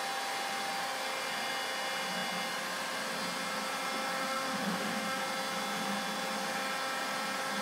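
Steady workshop room tone: an even hiss with a faint electrical hum made of several fixed tones, unchanging throughout.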